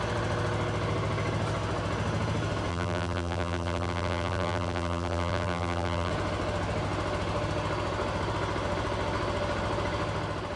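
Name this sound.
motorcycle engine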